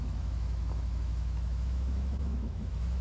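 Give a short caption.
A pickup plow truck's engine running low and steady as the truck backs slowly down a snow-covered road with a damaged drivetrain.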